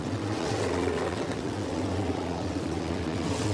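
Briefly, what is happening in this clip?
Steady drone of modified race car engines running at low speed under caution, with a few soft swells as cars pass.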